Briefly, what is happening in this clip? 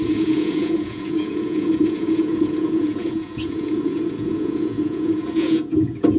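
Flood coolant splashing and spraying inside a Hardinge CNC milling machine's enclosure over a steady machine hum. The spray hiss drops out briefly a few times.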